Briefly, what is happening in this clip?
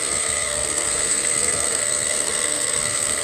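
Cordless drill with a masonry bit boring steadily into a concrete slab, its motor running at a constant pitch throughout.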